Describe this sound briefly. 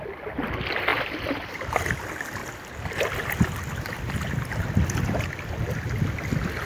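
Legs wading through thigh-deep shallow sea water: irregular sloshing and splashing.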